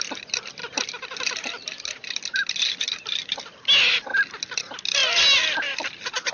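A flock of teal ducks calling: a dense chatter of short whistled calls, with louder bursts about three and a half seconds in and again a second later.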